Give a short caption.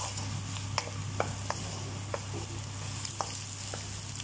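Wooden spatula stirring and scraping egg, peas, carrots and onion around a hot nonstick wok, with a steady sizzle of frying. Irregular sharp clicks come from the spatula knocking against the pan.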